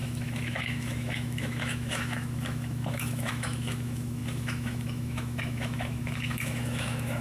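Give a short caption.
Close-miked wet chewing and biting of buttery seafood boil, a dense run of small smacking and squishing mouth clicks. A steady low hum runs underneath.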